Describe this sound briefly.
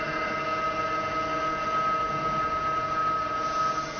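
Haas VF-2 CNC vertical machining centre milling a copper EDM electrode: a steady spindle whine with cutting noise.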